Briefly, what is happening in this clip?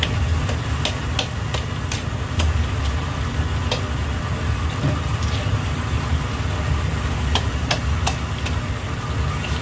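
A stream of running water splashes onto a large black sea bream on a plastic cutting board, over a steady low engine-like hum. Scattered clicks and knocks come from the fish and tools being handled.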